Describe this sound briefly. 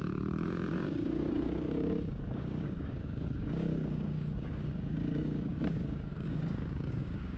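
Dirt bike engine running as the bike is ridden, its revs rising and falling.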